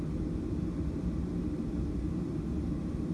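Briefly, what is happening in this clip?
Steady low rumble inside the cabin of a Boeing 737-700 taxiing, its CFM56-7B engines running at low taxi power.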